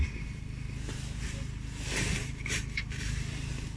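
Steady low rumble of road traffic heard from inside a parked car, with a few soft rustles and small clicks about two seconds in as a man chews and handles a bread breakfast bun.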